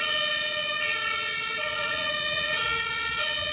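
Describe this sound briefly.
German fire engines' two-tone sirens (Martinshorn) sounding their alternating high-low notes, more than one horn out of step with the others.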